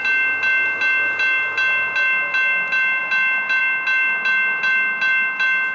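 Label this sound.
crossing bell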